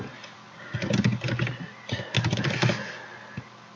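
Typing on a computer keyboard: a quick run of keystrokes about a second in, a second run about two seconds in, then a single click.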